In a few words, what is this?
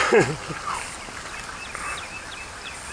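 chirping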